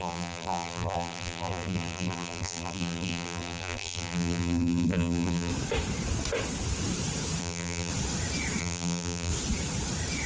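Ripe apricots being pulled apart by hand and the halves and stones dropped onto a wooden cutting board: a quick series of soft wet clicks and taps in the first few seconds, then quieter handling.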